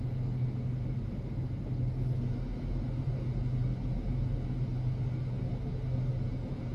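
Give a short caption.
Steady low hum with a rumbling undertone, even throughout, with faint steady higher tones above it.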